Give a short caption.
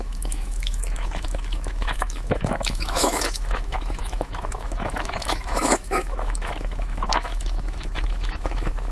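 Close-miked slurping and chewing of spicy instant fire noodles, with wet mouth clicks and smacks and a few longer slurps.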